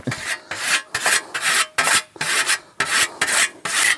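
Whetstone being stroked quickly along the edge of a steel scythe blade, honing it: a rhythmic scraping, about three strokes a second, with a metallic ring to each stroke.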